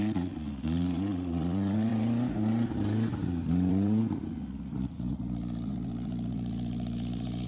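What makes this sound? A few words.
buggy engine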